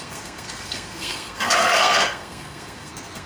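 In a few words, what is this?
drain cleaning machine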